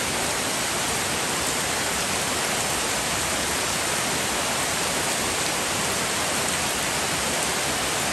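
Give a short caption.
Steady rain falling on garden foliage and wet ground, an even hiss with no letup.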